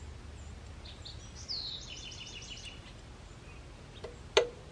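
A bird chirps and trills in the background. About four and a half seconds in there is a sharp metallic click, the loudest sound, with a fainter one just before it: a spark plug being tapped against a gap tool while its gap is closed to about 0.028 inch.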